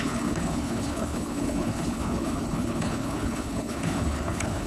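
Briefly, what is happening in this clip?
A handful of faint, scattered clicks as steel tweezers tap against a phone's metal mid-frame and a flex cable while the cable is being positioned, over a low steady hum.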